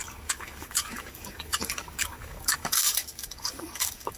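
Chewing and biting into crispy fried pork skin, with irregular crunches and small mouth clicks and the loudest crunch about three seconds in.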